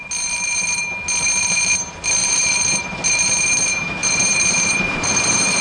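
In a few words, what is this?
level crossing bell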